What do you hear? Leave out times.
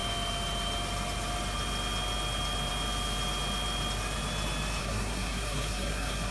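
Cummins ISB diesel of a Ford F750 running with the hook hoist's hydraulic pump whining steadily as the hoist arm moves.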